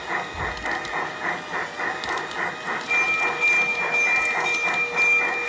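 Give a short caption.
Piko G-scale model of steam locomotive 80 012 running on its track.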